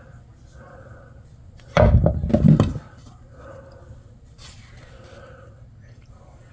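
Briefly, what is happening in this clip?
Dry, roughed-out wooden bowls knocking together as they are handled.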